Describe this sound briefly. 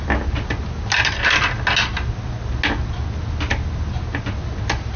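Scattered light clicks and short rattles from a diamond painting drill pen picking up resin drills from the tray and pressing them onto the canvas, irregularly spaced, over a steady low hum.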